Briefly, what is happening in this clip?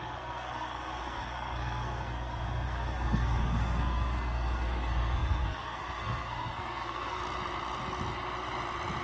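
Kubota M6040SU tractor's four-cylinder diesel engine running steadily under load while pulling a disc plough.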